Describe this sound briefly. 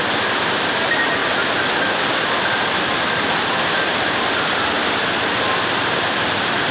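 Silver Cascade waterfall, swollen by heavy monsoon rain, gives a loud, steady rush of falling water.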